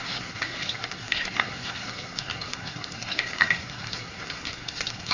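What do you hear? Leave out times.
Battered chicken pieces deep-frying in a skillet of hot vegetable oil: a steady sizzle full of small crackling pops.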